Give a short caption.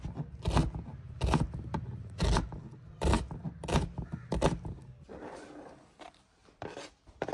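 A wide-bladed kitchen knife chopping an onion finely on a plastic cutting board.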